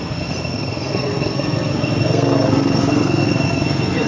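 Steady high-pitched insect drone, with a low rumble that swells about two seconds in.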